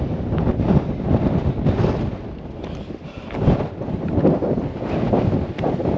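Gusty mountain wind buffeting the camera microphone, a low rumbling rush that surges and eases several times.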